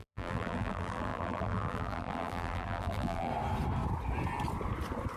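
Wind buffeting a phone's microphone outdoors, an irregular low rumble over general street noise. It follows a brief moment of silence about half a second in.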